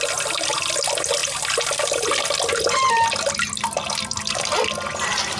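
Water running in a thin stream from a faucet spout into a porcelain urinal bowl, splashing and trickling steadily.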